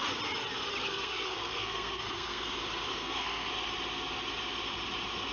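Heavy crane tow truck's engine running steadily at idle.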